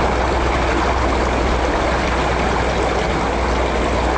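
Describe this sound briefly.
Shallow forest stream running over a rocky bed: a steady rush and babble of water.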